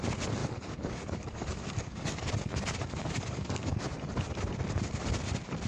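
Wind buffeting the microphone of a handlebar-mounted phone on a moving bicycle, with scattered knocks and rattles as the bike rides over the bumpy dirt road.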